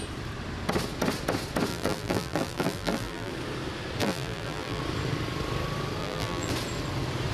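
Meat cleaver chopping through roast duck onto a thick wooden chopping block: a fast run of about a dozen chops, roughly five a second, from about half a second in, then a few single chops. Steady street traffic noise underneath.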